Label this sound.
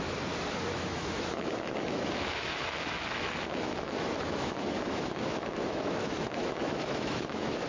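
fireworks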